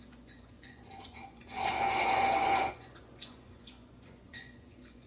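A person eating scrambled eggs with a fork: a few faint clicks, and about two seconds in a loud breathy hiss lasting about a second.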